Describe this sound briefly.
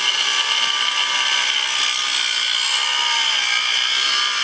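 Handheld power tool working into rock and running steadily.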